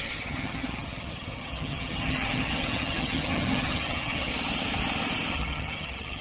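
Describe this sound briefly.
Belt-driven table circular saw ripping sengon (albizia) logs.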